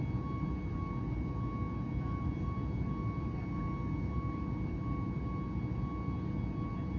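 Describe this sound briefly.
Steady cabin noise inside a Boeing 737-8 MAX airliner: a low rumble of airflow and its CFM LEAP-1B jet engines, with steady whining tones above it, one faintly pulsing.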